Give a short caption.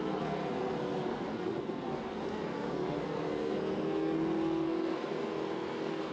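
Mercedes SLS AMG's naturally aspirated V8 running hard at track pace, heard from inside the cabin, its pitch rising and falling through acceleration, braking and gear changes.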